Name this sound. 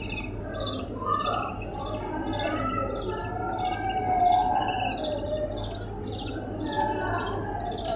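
budgerigar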